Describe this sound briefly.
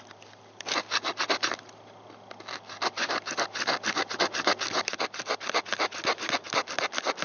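Small folding saw blade of a multi-tool, with offset teeth, being pushed and pulled through a split log in quick back-and-forth strokes. The saw is not very sharp.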